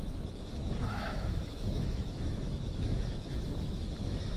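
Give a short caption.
Wind buffeting the microphone as a steady low rumble.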